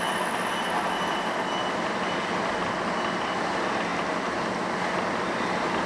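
TM807A cylinder boring and honing machine running: its electric motor and spindle drive make a steady mechanical whir with a thin high whine, which fades over the first couple of seconds.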